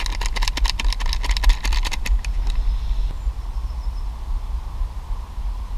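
Rapid clicking of a stirrer against the inside of a metal camp cup as a drink is stirred, about nine ticks a second, stopping about two seconds in. A low rumble sits underneath.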